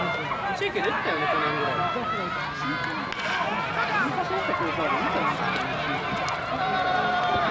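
Baseball bat hitting the ball with one sharp crack about three and a half seconds in, amid players' shouts and calls from the field and bench.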